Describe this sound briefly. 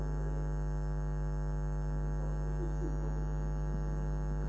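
Loud, steady electrical mains hum, a low buzz with a stack of overtones, running unchanged under the room sound.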